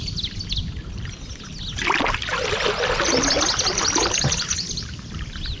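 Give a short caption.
Water trickling and pouring through a leaky beaver dam.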